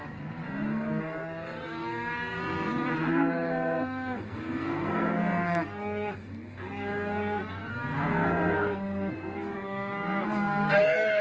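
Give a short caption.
A penned herd of longhorn cattle mooing, many animals calling over one another with no break.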